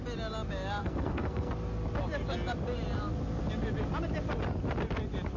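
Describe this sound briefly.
Motorboat engine running steadily at speed, a loud low hum, with wind buffeting the microphone. Voices are heard over it.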